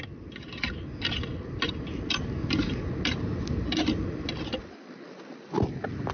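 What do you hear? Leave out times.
Metal garden tools, a shovel and an iron rake, scraping through stony soil with irregular sharp clinks and scrapes as earth is dug and raked.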